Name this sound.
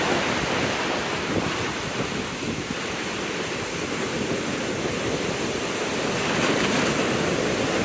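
ocean surf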